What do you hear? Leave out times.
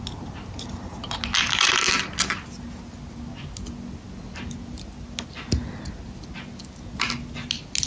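Small plastic minifigure parts clicking and tapping as they are handled and pressed together by hand.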